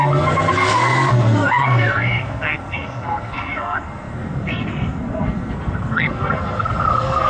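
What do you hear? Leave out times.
Fox-body Ford Mustang driven hard through tight turns, its engine revving up and falling back again and again, with tyres squealing in the corners.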